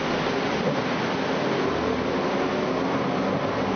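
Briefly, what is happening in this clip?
Cummins ISL9 diesel and Allison B400R transmission of a 2012 Gillig Low Floor bus, heard from inside the cabin: a steady drone of engine and road noise while the bus moves.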